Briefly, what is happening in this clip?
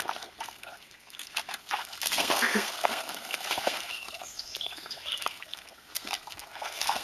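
An Appenzeller Sennenhund splashing through shallow pond water in repeated bouts, water sloshing and spraying as it runs and jumps, with quieter stretches in between.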